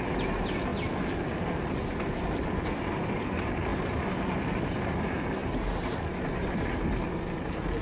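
Steady wind noise on the microphone mixed with an e-bike's tyres rolling over wooden boardwalk planks while riding along.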